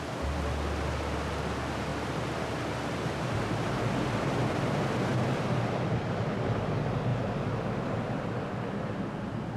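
Waterfall: a steady rush of falling water that turns duller, with less high hiss, about five and a half seconds in.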